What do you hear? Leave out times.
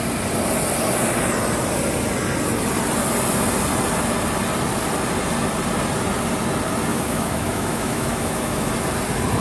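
Gas brazing torch burning with a steady hiss as it heats a pipe joint on an air-conditioner compressor.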